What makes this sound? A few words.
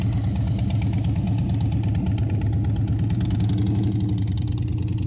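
motorcycle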